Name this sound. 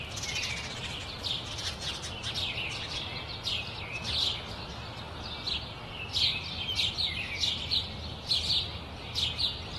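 bird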